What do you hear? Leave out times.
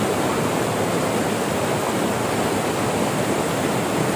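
Steady rushing of flowing water, an even hiss-like noise that does not change.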